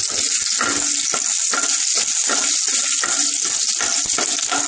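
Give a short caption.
Panch phoron seeds and two green chillies sizzling in hot mustard oil: the tempering stage. It makes a steady high hiss dotted with many small crackles, and a wooden spatula stirs them through the oil in a nonstick kadai.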